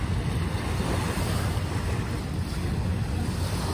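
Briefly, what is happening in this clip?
Wind buffeting the microphone over the steady wash of small waves against a rocky shore.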